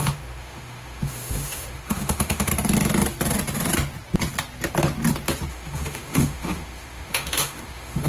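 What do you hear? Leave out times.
Hands opening a taped cardboard shipping box and lifting out a bubble-wrapped package: cardboard scraping and rustling.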